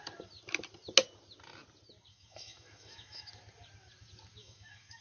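Air rifle firing: a sharp crack at the start and a louder one about a second in, with a smaller click between them. Faint bird calls follow in the background.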